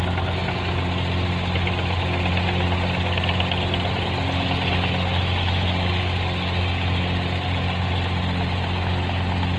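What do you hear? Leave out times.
Wooden abra water taxi's inboard diesel engine running steadily under way, heard from on board.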